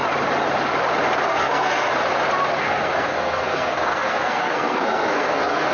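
Steady outdoor ambience at the shore: an even wash of noise with a faint, steady low engine hum underneath and a few faint distant voices.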